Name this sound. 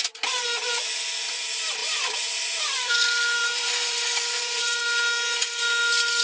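pressure washer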